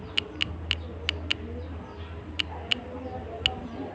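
Clicks of typing on a smartphone's on-screen keyboard: about eight short, sharp key taps at an uneven typing pace, over a faint low hum that fades out about three seconds in.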